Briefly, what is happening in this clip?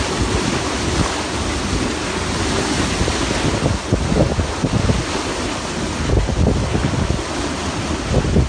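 Steady rush of wind and water on the open deck of a moving boat.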